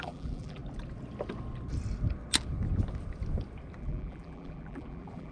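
Water lapping against a small boat's hull, with wind rumbling on the microphone. A couple of sharp clicks cut through, the loudest a little over two seconds in.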